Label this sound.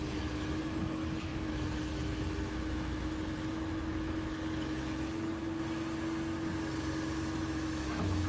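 engine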